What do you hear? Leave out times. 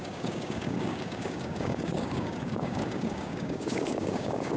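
Wind buffeting the microphone, with water noise, aboard a small inflatable boat under way on choppy water.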